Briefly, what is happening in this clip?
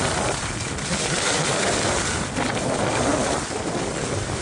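Skis hissing and scraping over packed snow during a downhill run, with wind buffeting the microphone.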